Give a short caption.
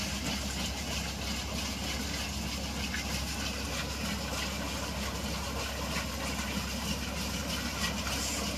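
A tractor's diesel engine runs steadily, driving a groundnut thresher whose drum turns under a constant load as peanut plants are fed through it.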